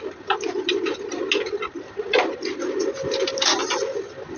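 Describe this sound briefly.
Close-up eating sounds: roti being torn and food being chewed, with wet mouth clicks and smacks at irregular moments. A low, wavering background sound runs underneath throughout.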